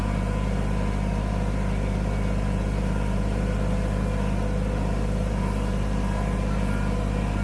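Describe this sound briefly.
Kubota BX25D sub-compact tractor's three-cylinder diesel engine running steadily, heard from the operator's seat, as it pushes snow with a loader-mounted plow.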